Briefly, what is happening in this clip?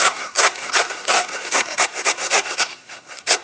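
White cabbage being grated by hand on a stainless steel box grater.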